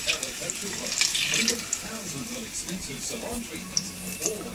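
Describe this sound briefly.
Slotted nylon spatula scraping and tapping against a metal frying pan as fried vegetable fritters are lifted out, in scattered short clicks and scrapes, over a faint sizzle of hot oil.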